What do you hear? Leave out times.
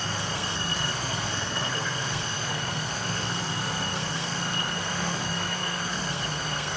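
Steady hum of an Asian honeybee (Apis cerana) colony, many bees buzzing in and around their opened nest, with a thin steady high tone above it.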